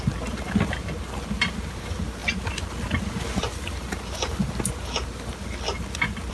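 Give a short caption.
Hamsters scrabbling in wood-shaving bedding and at a cabbage leaf: faint rustling with many small scattered clicks and ticks.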